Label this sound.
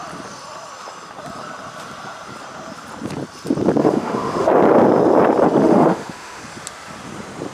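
wind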